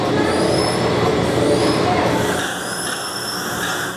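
Chocolate factory production-line machinery running: a steady, dense mechanical din with a few thin high whines, the hiss getting stronger in the second half.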